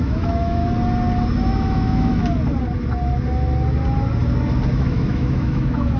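Scania K440EB6 coach heard on board under way: the 13-litre six-cylinder diesel and driveline make a steady low rumble with a whine over it. The whine climbs, dips about two and a half seconds in, then climbs again.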